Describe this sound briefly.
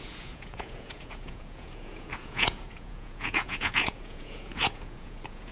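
Pink emery-board nail file rasping across a fingernail, filing off the excess of a stick-on nail polish strip. The strokes are short and come singly or in quick runs of a few, unevenly spaced.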